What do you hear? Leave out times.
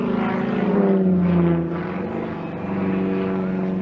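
Sukhoi Su-26M aerobatic plane's nine-cylinder radial engine and propeller running hard through manoeuvres overhead.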